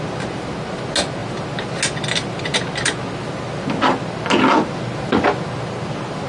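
Scattered clicks and knocks of small metal parts being handled on a hand grommet press as its cutting dies are fitted and parts are set down, with a cluster of louder knocks about three and a half to four and a half seconds in.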